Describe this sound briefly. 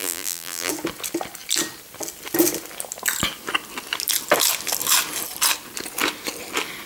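A person chewing and biting ketchup-dipped French fries, with a string of irregular crunchy, wet mouth clicks.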